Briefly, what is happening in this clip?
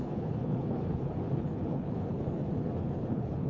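Steady low rumble of road and wind noise inside a car's cabin while cruising on a highway.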